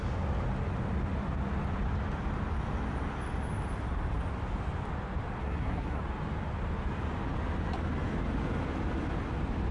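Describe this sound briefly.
Steady rumble of road traffic.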